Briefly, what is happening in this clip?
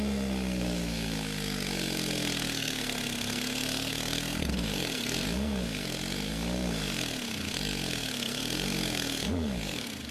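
Sundown Audio SA-8 V3 8-inch subwoofer driven on a test bench with low bass test tones.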